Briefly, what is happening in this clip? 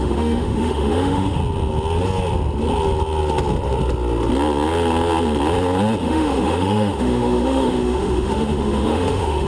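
2015 Husqvarna TE125 two-stroke dirt bike engine running hard, its pitch rising and falling continuously as the throttle is opened and closed.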